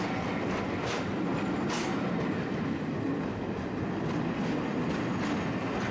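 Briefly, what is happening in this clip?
Pullman passenger coaches rolling past at close range: a steady rumble of wheels on rail, with a continual clickety-clack of wheels over rail joints.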